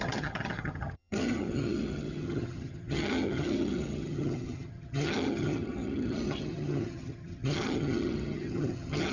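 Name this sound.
car exhaust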